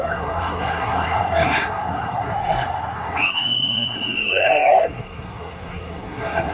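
Riders in a passing mass bike ride whooping and yelling, several rising and falling calls over street noise. The loudest is a high whoop about three seconds in that slowly falls away.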